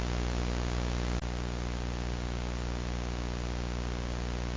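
Steady hiss with a low, buzzing hum beneath it, the noise floor of an old tape recording. A single click comes about one and a half seconds in, after which the noise is slightly quieter.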